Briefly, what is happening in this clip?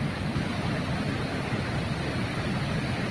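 Water pouring over a wide concrete weir and crashing into the foaming pool below.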